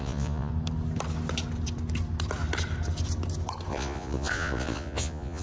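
Pickleball paddles popping against a plastic ball and the ball bouncing on the hard court during a rally: a string of sharp, irregular pops, about eight in a few seconds, over a steady low hum.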